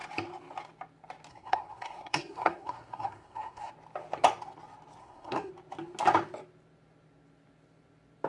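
Handling noise: irregular clicks, knocks and light clatter of a Logitech Z200 speaker and its kickstand as the speaker is pushed through the stand to take it off. The clatter dies down about six and a half seconds in, with one last knock near the end.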